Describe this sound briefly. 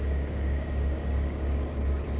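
Cat 299D2 compact track loader's diesel engine idling at about 1,050 rpm, heard from inside the enclosed cab: a steady low drone with a faint high whine over it and a few light clicks.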